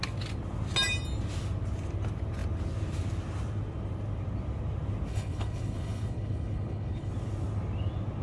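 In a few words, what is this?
metal file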